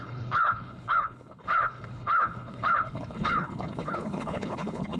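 A bird calling over and over, about two calls a second, each call a short pitched note that rises and falls. The calls grow fainter and stop about four seconds in.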